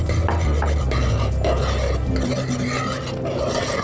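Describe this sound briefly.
A spoon stirring tomato sauce in a stainless steel saucepan, with light scrapes and clicks against the pot.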